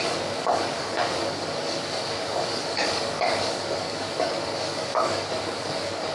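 Wooden spatula knocking and scraping against a non-stick kadai as an onion-tomato masala is stirred, in irregular strokes, over a steady sizzle of the paste frying in oil.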